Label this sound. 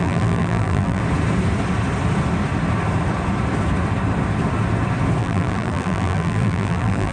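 car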